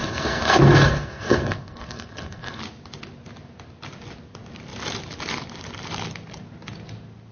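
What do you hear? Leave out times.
Crinkling and rustling of paper and plastic packaging being handled, in two long spells with a quieter stretch of small handling sounds between.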